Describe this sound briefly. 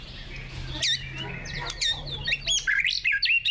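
White-rumped shama singing: fast, varied phrases of whistles, trills and sharp chattering notes, separated by short pauses. A faint low hum runs underneath.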